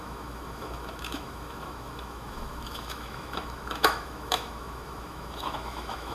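Spring clamps being fitted onto a glued plastic shell: a handful of sharp clicks and snaps as the clamps are opened and closed on it, the two loudest about four seconds in, over a low steady hum.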